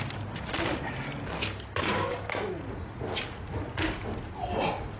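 A hardtail dirt-jump bike knocking and clanking against brick pavers as the rider hops and drops it. There are three sharp knocks, about a second in, about two seconds in and about four seconds in, with smaller knocks between.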